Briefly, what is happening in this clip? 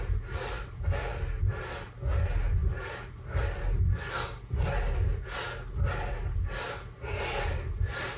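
A man breathing hard from exertion during a set of dips.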